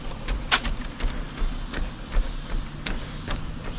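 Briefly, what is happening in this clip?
Running footsteps landing in a steady rhythm on a dirt trail, under a steady high-pitched drone of summer insects.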